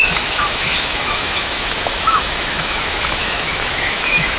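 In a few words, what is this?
chirps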